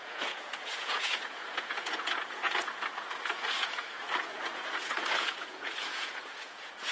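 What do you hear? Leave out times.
Footsteps and the rustle of hanging plastic sheeting and props brushed aside while walking through a narrow haunted-maze corridor.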